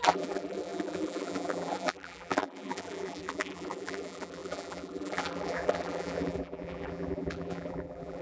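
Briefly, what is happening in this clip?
Skateboard wheels rolling over concrete and tarmac, broken by several sharp clacks as the board is popped and lands tricks.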